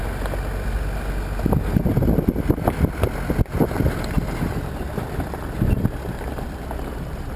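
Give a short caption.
Jeep Wrangler JK's four-cylinder turbodiesel engine running at a steady low drone while driving over a rough, stony track, with occasional knocks.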